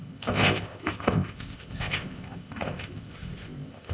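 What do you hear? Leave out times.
Dry broom corn straw crackling and rustling as it is wound and pressed onto a broom handle on a wire-tensioning broom-winding machine, with clicks from the machine.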